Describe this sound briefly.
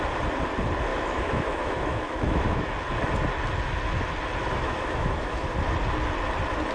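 Wind rushing and buffeting over the microphone with tyre roar as an e-bike coasts fast down a long hill, a steady, gusting low rumble.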